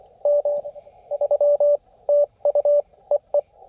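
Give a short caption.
Morse code (CW) on a ham radio transceiver: keyed beeping tones of received stations in a narrow band of receiver hiss.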